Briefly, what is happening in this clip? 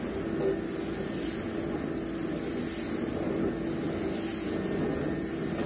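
Carpet-cleaning extraction wand, a 14-inch titanium wand fed by a small truck-mount unit, pulled in strokes across carpet. The suction runs as a steady drone with a constant hum and a high hiss that swells and fades in a regular rhythm.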